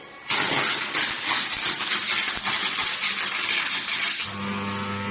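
Flash butt welding machine (UNT-175KVA) flashing: a loud, dense sputtering crackle as the arcing joint throws out a shower of sparks. A little before the end the crackle drops away and a steady electrical hum remains.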